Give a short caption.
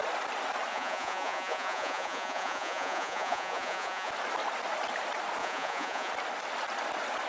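Running water trickling steadily, an even rush with no pauses.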